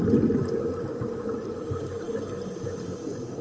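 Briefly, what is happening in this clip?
Underwater noise picked up through a camera housing: a muffled steady rush.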